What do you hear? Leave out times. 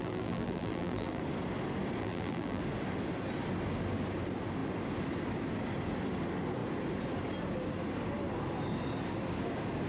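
Freight trains rolling past each other, an intermodal train of trailers on flatcars alongside a grain train of covered hoppers: a steady, loud rumble and rattle of steel wheels on the rails.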